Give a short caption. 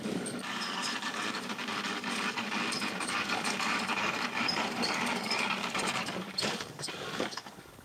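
Small gasoline engine of a two-stage walk-behind snowblower running steadily as the machine is driven through snow.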